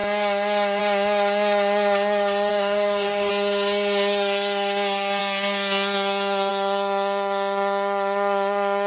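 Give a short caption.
The WildCat quadruped robot's onboard engine, which drives its hydraulics, running at a steady, unchanging pitch with a buzzy, many-overtoned tone while the robot gallops. Faint short taps sound now and then over it.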